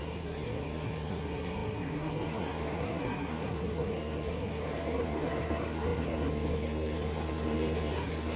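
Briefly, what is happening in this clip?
A single-drum road roller's diesel engine running steadily as the roller drives up. It grows gradually louder as it comes closer.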